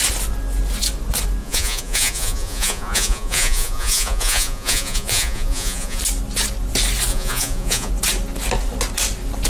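A deck of tarot cards being shuffled by hand between draws: a continuous run of quick, irregular papery card clicks, with a few sharper snaps among them.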